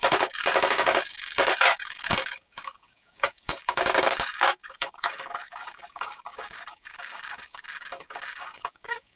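Hammer knocking on the metal pump casing of a monoblock pump, in quick runs of rapid knocks in the first half and single knocks between, then only faint clicks of the parts being handled.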